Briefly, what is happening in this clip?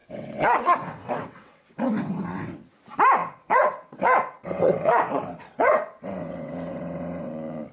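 A Samoyed and a Siberian Husky play-fighting: growls broken by sharp barks.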